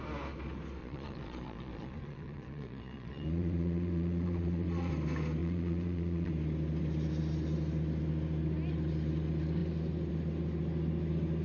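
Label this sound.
drilling rig engine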